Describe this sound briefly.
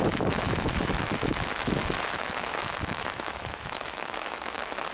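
Rain mixed with hail: a steady hiss of falling rain dotted with many sharp ticks of drops and hailstones striking hard surfaces.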